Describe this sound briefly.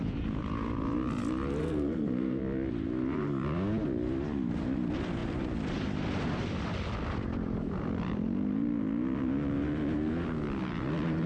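Motocross bike engine heard from the rider's helmet camera, its pitch climbing and dropping again and again as the throttle is opened and chopped through turns and gear changes, with a rush of wind and track noise on the microphone.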